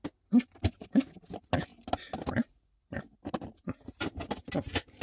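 Hard plastic panels of a container-shaped display case clicking and knocking as a side wall is fitted into the base, a run of sharp taps with a short pause midway.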